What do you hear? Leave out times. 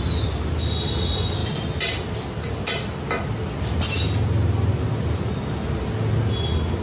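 A few sharp metallic clinks as engine parts are handled and set down during bearing fitting on a Royal Enfield Bullet crankcase.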